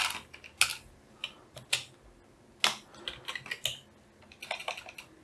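Typing on a computer keyboard: irregular single keystrokes and short runs of clicks with pauses between them.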